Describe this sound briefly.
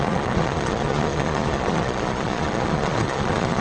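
Heavy rain falling on a car's roof and windshield, heard from inside the cabin as a steady, even hiss.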